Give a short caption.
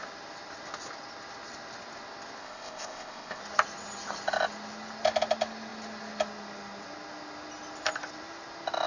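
Stepper motors of a DIY CNC router moving the spindle in several short bursts of whine, jogged step by step from a handwheel pendant while the V-bit is lowered onto a slip of paper to zero the Z axis. Scattered small clicks and light paper rustling come in between.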